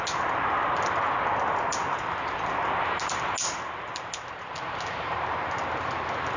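Wood fire crackling: scattered sharp pops and ticks over a steady hiss, with a cluster of louder snaps about three and a half seconds in.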